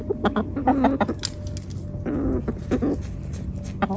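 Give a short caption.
Hens clucking softly.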